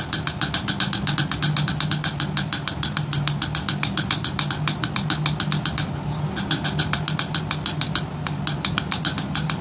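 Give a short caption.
Steel palette knife mixing and spreading thick wet acrylic paint on a smooth surface: a fast, even run of small sticky clicks and scrapes, with a few brief pauses.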